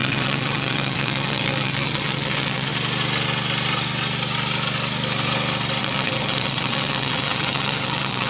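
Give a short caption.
Small single-cylinder engine of a 7 hp mini power tiller running under load as its rotary tines churn soil, a steady drone.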